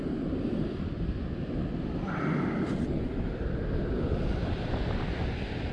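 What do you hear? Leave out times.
Steady rushing of wind on the microphone mixed with surf washing on the beach.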